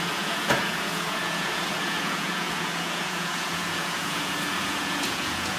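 Robot vacuum running with a steady whirring hum as it drives across a wooden floor, with a single sharp click about a second in.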